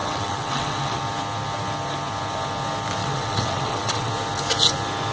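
Steady electrical hum made of several even tones over quiet room tone, with a few faint soft clicks and rustles of crepe paper being handled while glue is applied to a petal.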